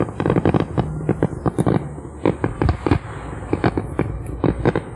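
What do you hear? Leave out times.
Fireworks display.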